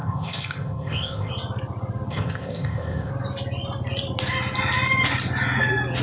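Rooster crowing: one long held call, then a shorter one about four and a half seconds in, over a steady low hum. Small clicks of close chewing come and go.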